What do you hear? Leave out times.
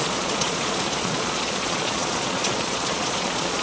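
Steady rain falling, an even hiss with scattered sharper drop hits.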